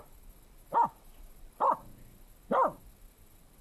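A Finnish Spitz barks four times, about a second apart. Each bark is short and falls in pitch, and the first is the loudest.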